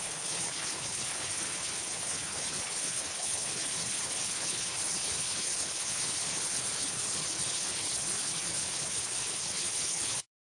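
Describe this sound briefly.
Waterfall swollen with typhoon floodwater, pouring as a loud, steady rush of water.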